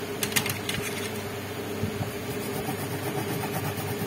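A quick run of light clicks from small hard objects being handled, about half a second to a second in, over a faint steady hum.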